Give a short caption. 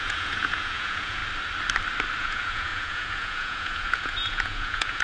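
Steady road noise from a bicycle riding on wet pavement: the hiss of tyres on the wet road with wind rumble and traffic around.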